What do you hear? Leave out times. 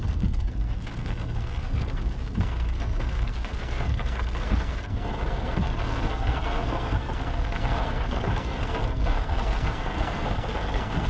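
Heavy rain pelting a car's roof and windshield while driving, over a low road rumble.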